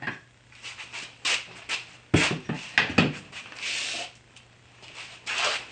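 Hand tools being handled at a workshop tool wall and bench: a series of irregular knocks and clatters, the sharpest about two seconds in, with a short scraping rub about three and a half seconds in.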